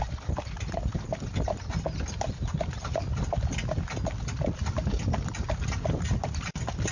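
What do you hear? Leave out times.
Hooves of a Gelderlander horse in harness clip-clopping steadily as it pulls a carriage, over a steady low rumble.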